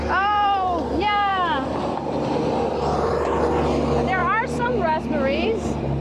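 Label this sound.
vehicle engine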